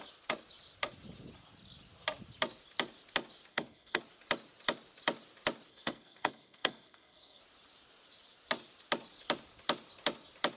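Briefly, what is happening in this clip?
Hammer driving large nails into a wooden log beam.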